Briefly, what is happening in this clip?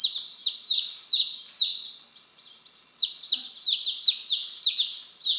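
Light Brahma chicks peeping nonstop, many short falling cheeps overlapping.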